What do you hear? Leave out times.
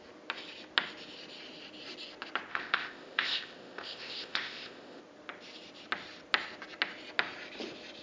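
Chalk writing on a chalkboard: irregular sharp taps as the chalk meets the board, mixed with short scratchy strokes.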